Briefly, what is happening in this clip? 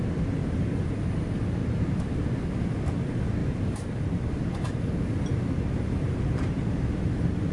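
Jet airliner cabin noise on a landing approach: a steady rumble of engines and airflow with a few light clicks.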